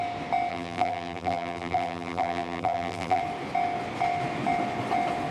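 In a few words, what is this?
level crossing bell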